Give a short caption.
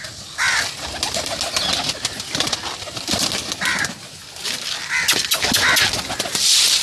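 Domestic pigeons at a loft, cooing with bursts of wing flapping, amid scattered clicks and rustling.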